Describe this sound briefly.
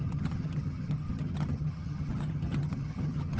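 Wind buffeting the microphone of a camera on a bicycle descending a mountain road at speed: a loud, steady low rumble, with scattered light clicks from the road surface.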